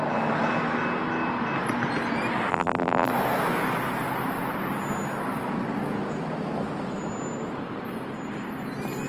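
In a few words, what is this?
train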